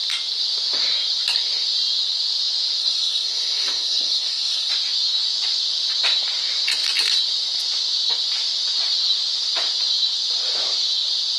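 Sharp clicks from a Hampton Bay St Claire ceiling fan's pull-chain switch: a few near the start and a quick cluster of three about six and a half seconds in, as the fan is switched on and starts turning. The clicks sit over a steady high hiss.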